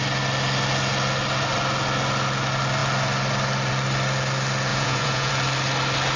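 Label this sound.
tractor engine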